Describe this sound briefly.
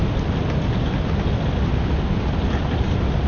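Steady rain falling, with scattered sharp drop ticks.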